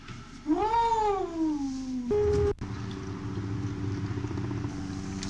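Wolf howls, the 'children of the night': one howl tails off, then a second long howl rises and falls in pitch. About two seconds in it cuts off, and after a sharp click a steady low hum follows.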